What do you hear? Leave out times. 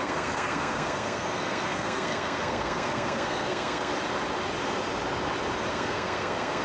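Siemens Avento tram-train pulling away from a stop and rolling slowly forward, a steady electric running noise mixed with street traffic.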